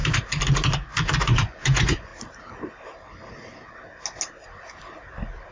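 Typing on a computer keyboard: a quick run of key presses for about two seconds. Then a single mouse click a little past four seconds in.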